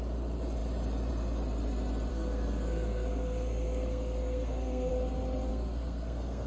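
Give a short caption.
Cat 311 tracked excavator's diesel engine running steadily under load while the machine works.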